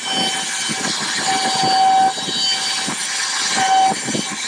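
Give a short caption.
CNC router spindle running as its bit carves relief patterns into a wooden door panel: a steady whine over the noise of the cut.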